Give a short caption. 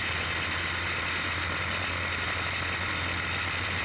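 Onboard sound of a caged racing kart at speed: its engine runs in a loud, steady drone with little change in pitch.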